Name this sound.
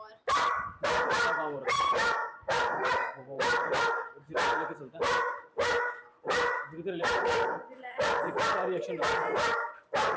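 dog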